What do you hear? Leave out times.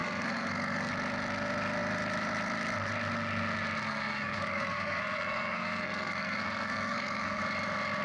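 BMW R nineT's boxer-twin engine running at cruising speed on the open road, its pitch slowly dipping and rising a few times with the throttle, over a steady rush of wind and road noise.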